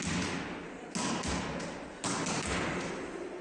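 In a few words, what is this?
volleyball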